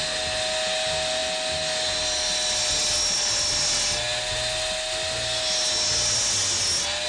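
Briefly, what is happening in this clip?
Small electric cut-off tool running with a steady motor whine while its abrasive disc grinds into the metal tube body of a cordless soldering iron. It cuts in several passes, each bite bringing a harsh high hiss and a slight dip in the motor's pitch.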